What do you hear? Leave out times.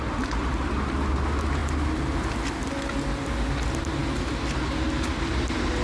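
Steady outdoor city ambience: a low rumble of road traffic, with faint scattered clicks.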